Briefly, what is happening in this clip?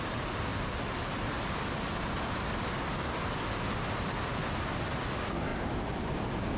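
Steady roar of the 244-metre Khandadhar waterfall: an even, unbroken rush of falling water.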